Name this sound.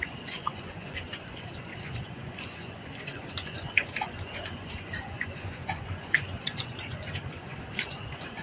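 ticks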